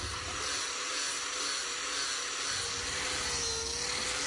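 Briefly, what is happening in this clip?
A hand file rasping along a rosewood axe handle in repeated strokes.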